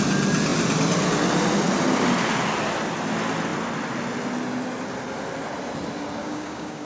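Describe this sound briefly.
Bus E266 pulling away from the stop and passing close by: the engine note rises and falls.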